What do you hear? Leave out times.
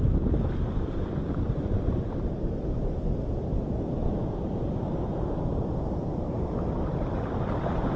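Ocean surf and foamy wash running close by, with wind rumbling on the microphone.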